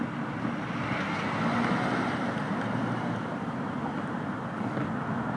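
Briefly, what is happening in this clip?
Road traffic noise.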